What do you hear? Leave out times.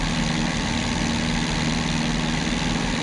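Propeller aircraft engine running through a take-off from grass and the climb-out.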